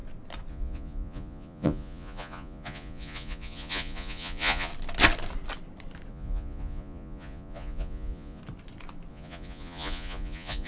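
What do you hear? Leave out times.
Foil trading-card pack wrappers crinkling and tearing open, mixed with stiff chrome cards being slid and flipped in the hands.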